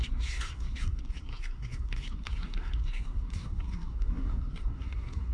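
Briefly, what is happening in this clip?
Maltese dog chewing a piece of apple: a run of irregular, crisp crunches.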